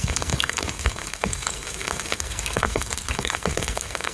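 Irregular crackling and rustling of dry fallen leaves as they are shifted and pressed on the ground, with a cluster of louder crackles a little under three seconds in and more over the following second.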